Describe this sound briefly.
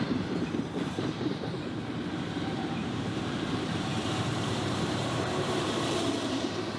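A train passing close by at a grade crossing.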